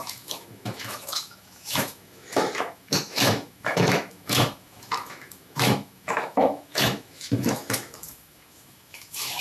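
Clear slime stretched and kneaded by hand: irregular wet squelches and sticky pops and crackles, loudest about halfway through.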